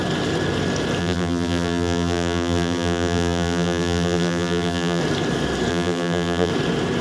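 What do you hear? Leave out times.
Sliced onions sizzling gently and steadily in mustard oil in a nonstick pan over medium heat. Underneath is a steady hum from the induction cooktop.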